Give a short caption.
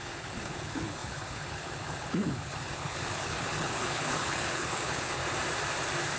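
Kubota DC-105X rice combine harvester running as it cuts ripe rice.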